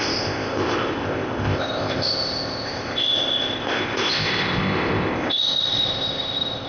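Indoor hockey play in a sports hall: sharp knocks of sticks and ball, repeated every second or so and echoing in the hall, mixed with short high-pitched squeals. The loudest squeal starts about three-quarters of the way in.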